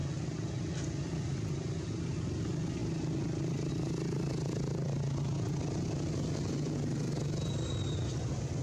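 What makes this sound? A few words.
engine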